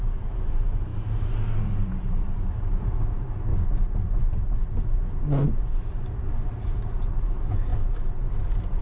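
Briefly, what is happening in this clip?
Road noise heard inside a Tesla electric car driving on a wet road: a steady low rumble with tyre hiss.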